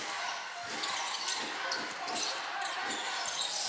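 A basketball being dribbled on a hardwood court, a bounce about every third of a second, under the steady noise of an arena crowd.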